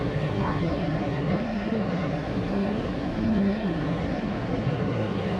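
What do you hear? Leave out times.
A steady mechanical hum with a hiss under it.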